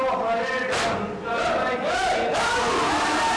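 A male voice reciting a noha over sharp, regular strokes of hands striking chests in matam, then from about two seconds in a crowd of men chanting loudly together.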